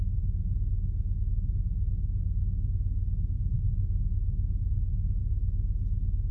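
Steady low hum and rumble with no change in level, and a few faint short rustles near the end.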